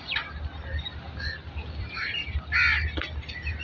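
Birds calling faintly, short scattered calls with a louder one about three seconds in, over a low steady rumble.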